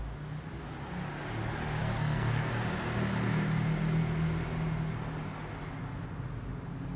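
Engine hum of a passing motor vehicle, swelling over a couple of seconds and then slowly fading.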